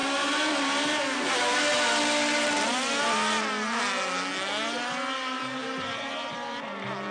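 Race car engines revving hard as drag cars launch down the strip. The pitch climbs and drops with the gear changes, then holds steadier as they pull away.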